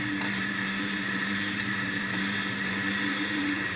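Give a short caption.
A 1600-class banger race car's engine running hard at fairly steady revs, heard from inside the stripped-out cabin, easing off briefly a couple of times.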